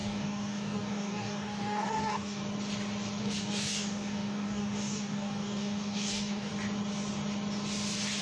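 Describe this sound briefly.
Marker pen on a whiteboard: short squeaky, scratchy strokes coming and going as arrows and symbols are drawn, over a steady low hum.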